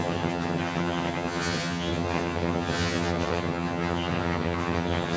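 Drone's propellers and motors running steadily, picked up by its own onboard camera microphone with wind rushing over it. A steady low hum runs under the noise, and a few brief bursts of hiss come and go.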